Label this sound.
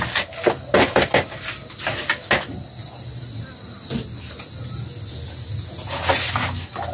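rooster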